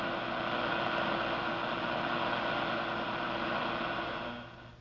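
Loud, steady hiss of shortwave static with faint steady tones from a Hallicrafters S-40B receiver on a long-wire antenna, its noise limiter switched off. It cuts off sharply near the end.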